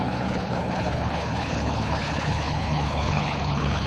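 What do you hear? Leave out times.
Electric-motor-driven pusher propeller of a modified Rutan Long-EZ aircraft running.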